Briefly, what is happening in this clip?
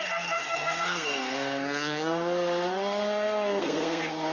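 Volkswagen Polo R WRC rally car's turbocharged four-cylinder engine revving hard as the car passes close by, its pitch rising and falling.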